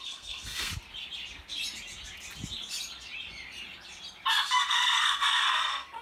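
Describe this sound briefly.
Small birds chirping continually.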